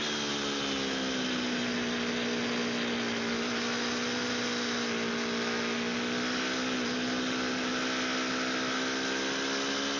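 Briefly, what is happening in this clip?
Aprilia RSV4 Factory ABS V4 engine heard onboard at track speed.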